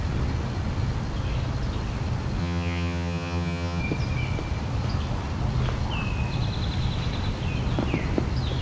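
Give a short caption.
Several wild songbirds singing: repeated whistled phrases, trills and quick falling notes, over a steady low background rumble.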